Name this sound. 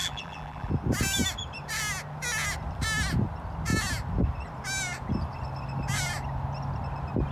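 raven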